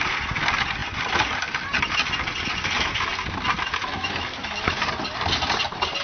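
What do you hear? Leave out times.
Horse-drawn wooden covered wagon rolling past on a dirt and gravel track, its wheels crunching and the wagon rattling and clinking.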